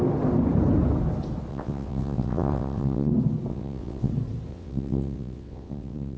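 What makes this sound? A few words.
rumbling noise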